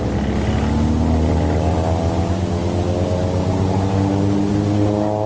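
An engine, most likely a vehicle's, accelerating: its pitch climbs steadily, drops suddenly about a second in as at a gear change, then climbs again and drops once more near the end, over a steady low hum.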